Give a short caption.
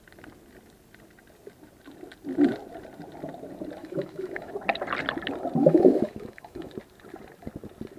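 Muffled underwater gurgling and sloshing picked up by an SJCAM SJ4000 action camera in its waterproof housing, with scattered knocks.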